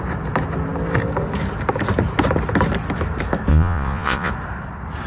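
Hand screwdriver turning a screw into the plastic door card trim under the armrest of a BMW E46 door: scattered light clicks and scrapes, with a few sharper clicks.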